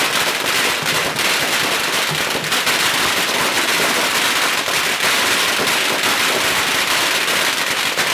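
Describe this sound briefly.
Long strings of firecrackers hung on a frame going off.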